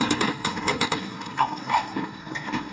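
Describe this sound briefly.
Hydraulic breaker on a Komatsu WB93R backhoe loader hammering concrete rubble in three long bursts of rapid blows, with a few single knocks after the last. The backhoe's diesel engine runs steadily underneath.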